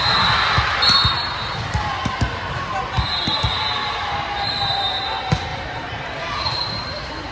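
Volleyball being bounced and struck on a gym court: a series of sharp thuds, the loudest a little past halfway. Short high squeaks, likely sneakers on the hardwood, and chatter from players and spectators sound through the echoing hall.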